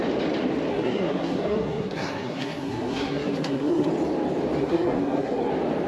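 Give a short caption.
Serengeti Express park train running past close by: a steady rumble of the cars with the wheels clicking and clattering over the rails.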